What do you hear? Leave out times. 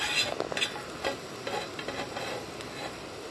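Bacon sizzling and frying in a pan on a portable gas camping stove, with light clicks and scrapes of a metal fork turning and lifting the rashers.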